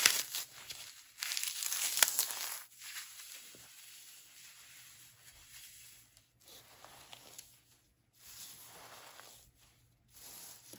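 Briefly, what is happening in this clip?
Floral foam being crushed and crumbled by hand.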